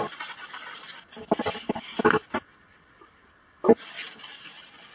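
Cloth rag rubbing oil onto a wooden board: three stretches of hissing wiping strokes with short pauses between them, and a sharp knock just before the last stretch.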